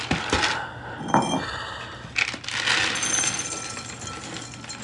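Cat-food bowls clinking as they are handled: a few sharp clinks in the first second and a half, then a steady rattling hiss.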